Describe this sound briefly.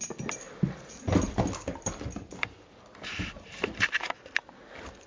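Siberian husky vocalizing in short bursts while playing, amid rustling and small knocks from handling.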